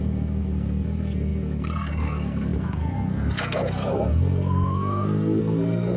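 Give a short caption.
Yamaha MT-09 motorcycle's three-cylinder engine running as the bike rides along a street.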